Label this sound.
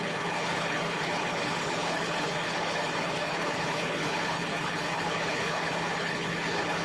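metal lathe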